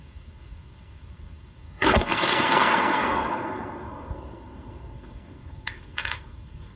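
A single 12-gauge slug shot from a Mossberg 930 semi-automatic shotgun about one and a half seconds in: one sharp, very loud report followed by an echo that dies away over about two seconds. Two faint clicks follow about five and a half seconds in.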